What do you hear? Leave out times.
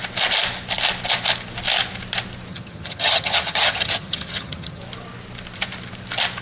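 Plastic 8x8 puzzle cube being turned by hand.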